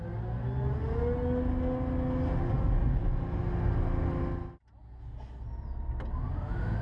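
Large diesel engine of a Michigan wheel loader revving up, its pitch rising, then running hard. The sound cuts off abruptly about four and a half seconds in and picks up again, revving up once more.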